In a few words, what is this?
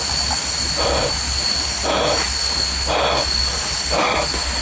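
footsteps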